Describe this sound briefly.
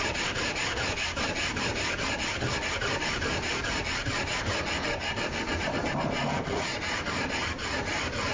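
Green abrasive pad scrubbed back and forth in quick, even strokes over a steel blade, cleaning the residue off a freshly salt-water-etched mark.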